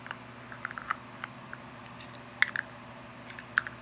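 Light, irregular clicks and taps of small clear hard-plastic doll beds from a toy playset being handled and turned in the hands, with a couple of sharper clicks about two and a half seconds in and near the end.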